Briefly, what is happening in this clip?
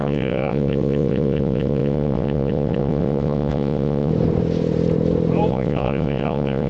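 A small engine running steadily at a constant speed, a level hum that does not change pitch.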